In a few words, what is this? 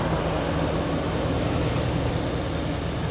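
aircraft engine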